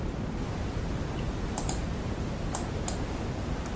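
A few faint computer mouse clicks, about two to three seconds in, over a low steady background hiss.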